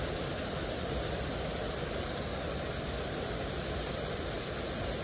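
Water pouring over the stepped concrete spillway of a small check dam: a steady rush of falling water, heaviest in the low end.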